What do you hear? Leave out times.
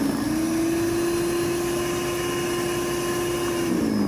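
Toro 1800 electric snow blower motor running with a whine that sags in pitch as the auger takes in snow and climbs back as the load eases.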